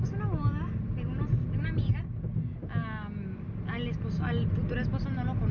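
Steady low road and engine rumble inside a moving car's cabin, with a person talking over it.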